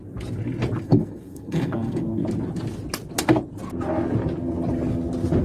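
Gill net being hauled in over the side of a fibreglass fishing boat, with a few sharp knocks against the hull, the loudest about a second in and three and a half seconds in. A low steady hum comes in about four seconds in.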